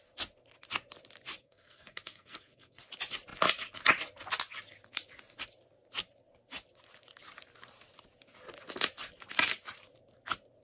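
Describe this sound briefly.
Glossy slime being stretched, folded and pressed by hand, giving bursts of sticky crackles and small pops as air pockets break and the slime pulls apart.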